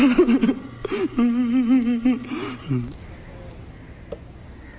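A voice making a drawn-out, wavering vocal sound with no clear words, with short swoops in pitch, lasting about three seconds and then stopping. After it there is only faint background noise and one small click.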